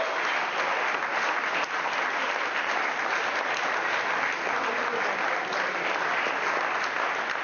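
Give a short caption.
Audience applauding steadily.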